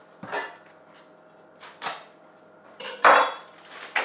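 Four brief rustles and knocks from a block of cheddar cheese being handled and unwrapped from its packaging over a cutting board. The loudest, with a dull thump in it, comes about three seconds in.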